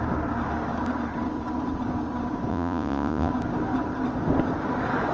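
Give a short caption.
Cars passing on the road alongside a moving bicycle.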